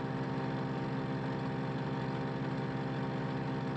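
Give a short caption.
Hansa C16 wood chipper's engine running at a steady speed, with no wood being fed in.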